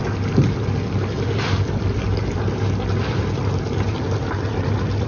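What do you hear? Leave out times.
Conger eel adobo simmering in its soy-and-vinegar sauce in a stainless steel pan: a steady bubbling sizzle with a couple of brief louder hisses.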